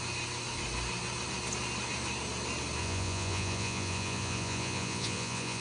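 Steady low hum with hiss, with a deeper rumble swelling from about a second in and fading after about five seconds.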